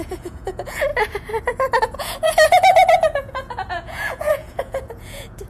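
A young woman's voice laughing: quick breathy chuckles that build into a loud, high laugh about halfway through, then trail off into smaller chuckles.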